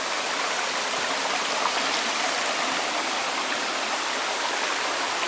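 Small rocky mountain stream running over stones and little cascades, a steady, even rush of water.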